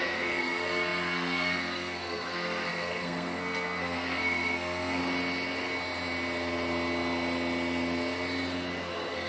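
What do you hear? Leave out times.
Sanitaire 886E commercial upright bag vacuum running steadily on carpet, its motor giving a constant high whine over the rush of suction while it is pushed over the carpet.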